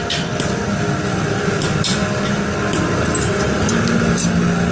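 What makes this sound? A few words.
metal tapping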